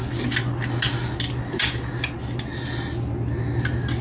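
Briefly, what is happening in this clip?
Metal hand tools clicking and clinking against the alternator and its mounting hardware in a car engine bay, in scattered single knocks.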